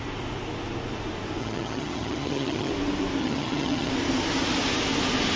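Rubber-tyred MPL 85 metro train moving alongside the platform and growing steadily louder as it comes close. A low hum falls in pitch while a hiss builds up.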